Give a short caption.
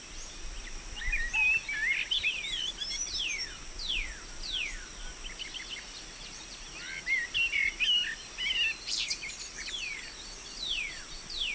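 Small songbirds chirping and twittering, with many quick downward-sweeping chirps, over a steady high hiss.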